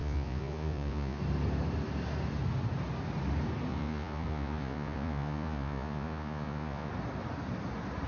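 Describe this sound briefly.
Street traffic on a busy city boulevard.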